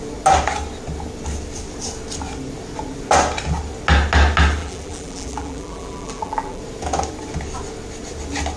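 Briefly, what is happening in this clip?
Metal knife blade scraping and knocking on a wooden board as pieces of cooled, set sesame-jaggery brittle are prised off and lifted. The sharp scrapes and knocks come at irregular intervals, several of them in quick pairs.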